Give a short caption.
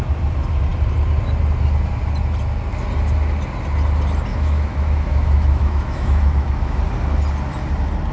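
Diesel engine of heavy earthmoving equipment running continuously, a low rumble that swells and eases slightly as the load changes.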